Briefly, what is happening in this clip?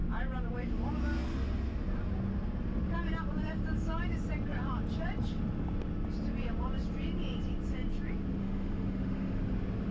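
A minibus engine running steadily, heard from inside the cabin while it drives, with people's voices talking over it.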